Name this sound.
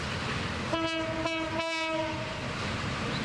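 train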